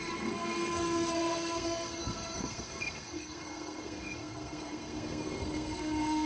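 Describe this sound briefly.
Amtrak Downeaster passenger train pulling into the station.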